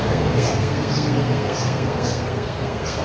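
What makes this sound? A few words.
bird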